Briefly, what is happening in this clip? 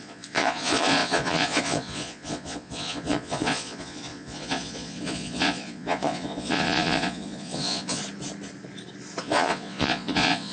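Wet metal vise parts being scrubbed with an abrasive scratch pad to loosen the dark gray scale left by an Evaporust rust-removal soak, with irregular clinks and knocks as the parts are handled against each other and the plastic tub.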